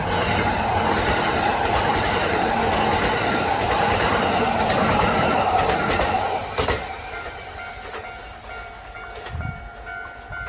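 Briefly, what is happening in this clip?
Train running on rails.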